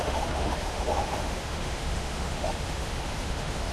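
A kayak paddle dipping and dripping in calm lake water, water lapping at the plastic hull, over a steady low rumble.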